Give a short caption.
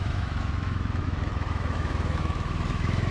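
Small Honda scooter engine running steadily under way, mixed with the rush of air and road noise over the pole-mounted action camera's microphone; the rush thins briefly a few times.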